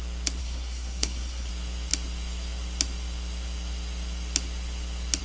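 Computer mouse clicking about seven times at uneven intervals of roughly a second, each click placing a point of a mask, over a steady low electrical hum.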